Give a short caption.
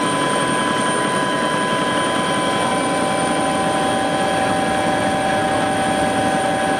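Helicopter in flight heard from inside the cabin: a steady, unchanging engine and rotor noise with several constant whining tones on top.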